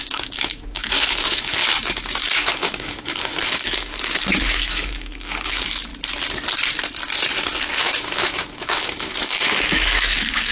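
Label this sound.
plastic wrapper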